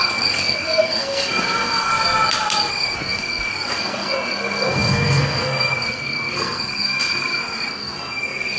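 A display's soundscape of steady, high, cricket-like chirping, with faint gliding tones beneath it and a low swell about four and a half seconds in.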